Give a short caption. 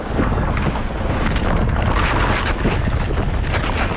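Helicopter rotor and engine noise, steady and loud, mixed with wind rushing over the microphone in hissing gusts that swell and fade.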